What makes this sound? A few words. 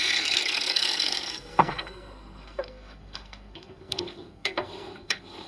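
wood lathe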